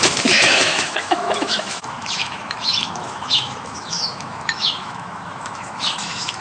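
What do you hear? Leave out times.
Hens pecking at food in a ceramic bowl.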